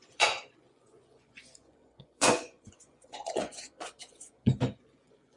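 Kitchen handling noises: four short knocks and clatters spread over about six seconds, with quiet in between.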